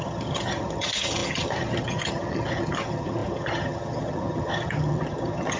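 Mouth sounds of someone chewing cheese pizza close to the microphone: a few scattered crunches and clicks, the loudest a little over half a second in, over a steady low hum.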